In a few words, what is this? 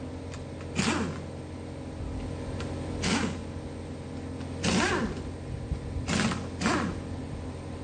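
air wrench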